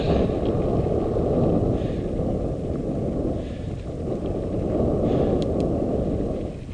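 Wind buffeting the microphone of a mountain-bike-mounted camera on a dirt trail, swelling and easing every few seconds, with a few sharp clicks in the later part of the ride.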